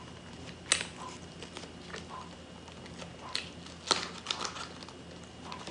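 A McDonald's apple pie's cardboard sleeve crinkling and tearing as it is handled and peeled back. There are a few sharp crackles, the loudest about a second in and a cluster around four seconds in.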